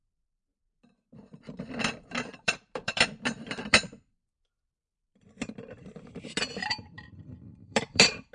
Sound effects > Objects / House appliances
Handling china and plastic plates in the kitchen cupboard. Recorded on Zoom H6 stereo mike and Kork contact mike attached to wooden shelf.